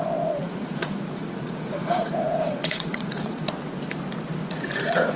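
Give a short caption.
Glitter slime full of foam beads being squeezed and stretched by hand: sticky squelches with scattered crackling pops and clicks.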